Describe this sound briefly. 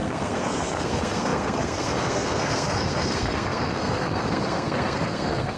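Boeing 757 airliner's twin jet engines running as it taxis: a steady rush with a high whine over it that shifts slightly in pitch.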